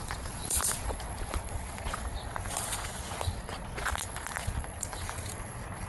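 Footsteps outdoors on leaf-strewn dirt and brush, coming irregularly, with two sharp snaps close together about a second in.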